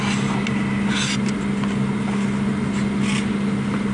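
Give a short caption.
Light scrapes and rustles of small things being handled.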